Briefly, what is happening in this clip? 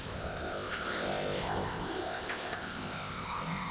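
Car engine revved hard as the car pulls away and speeds off.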